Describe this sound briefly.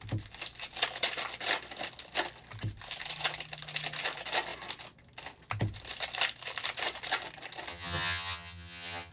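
Foil wrappers of Panini Optic football card packs crinkling and tearing as packs are ripped open one after another.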